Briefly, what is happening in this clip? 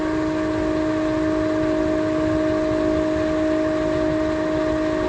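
Astro-Physics Mach2GTO German equatorial mount's drive motors slewing at 600x speed: a faint, steady hum with a clear steady tone.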